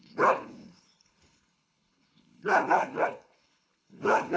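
A farm dog barking: a single bark, then a run of three quick barks, then two more. It is an alert barking, which the owner takes to be at a strange dog it has spotted on a distant hilltop.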